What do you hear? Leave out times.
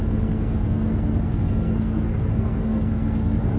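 Diesel locomotive engine running steadily: a constant hum over a low rumble that holds without change.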